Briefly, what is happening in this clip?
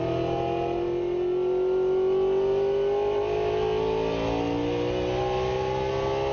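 GT-1 class V8 race car engine heard from inside the cockpit, pulling hard on track. The revs climb and drop sharply at several gear changes.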